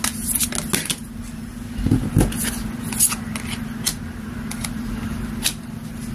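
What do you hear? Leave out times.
A tarot deck being shuffled by hand: quick runs of crisp card clicks and flicks, broken by short pauses as cards are drawn and laid on the table.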